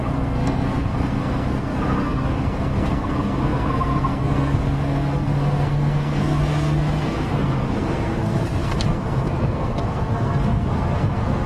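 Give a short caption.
Car engine and road noise heard from inside the cabin while driving a race track: the engine runs hard, its pitch shifting up and down with throttle and gears.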